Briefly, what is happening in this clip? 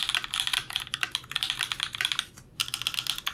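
Custom mechanical keyboard being typed on fast and continuously, with a few short pauses: a Canoe Gen2 with lubed and filmed SOHO switches on an aluminum plate, under GMK Bento keycaps. The board has a slightly hollow sound, which the builder puts down to the empty case bottom without foam.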